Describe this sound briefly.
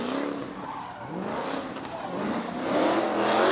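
Car engines revving, with gliding whines that may be tyre squeal, amid loud overlapping voices.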